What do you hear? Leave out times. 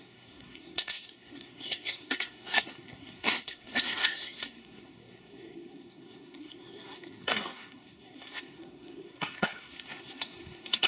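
Irregular metal clinks and knocks around a cast-iron Dutch oven, coming in clusters over a steady low background, as a lid lifter works the coal-covered lid.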